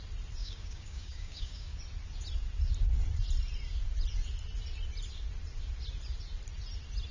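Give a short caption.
Many small birds chirping continuously: short, high-pitched chirps overlapping throughout, over a steady low rumble.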